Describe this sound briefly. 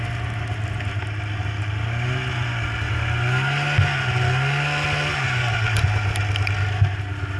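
Snowmobile engine running under way, its pitch rising and falling with the throttle.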